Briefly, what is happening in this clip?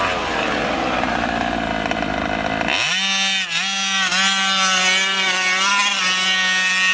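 Two-stroke petrol engine of a 1/5-scale Losi 5ive-T RC truck running at speed, with a high, chainsaw-like buzz.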